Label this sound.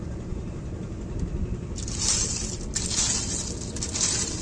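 snail shells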